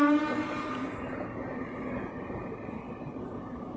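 Horn of a suburban electric local train, ending about half a second in, followed by the steady noise of the coaches rolling past.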